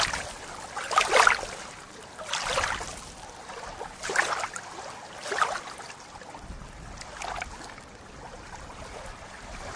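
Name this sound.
lake waves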